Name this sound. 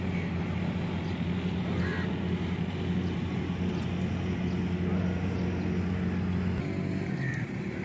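engine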